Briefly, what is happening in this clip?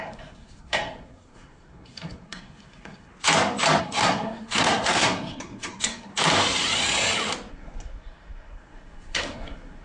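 Tools working on a utility vehicle's metal frame.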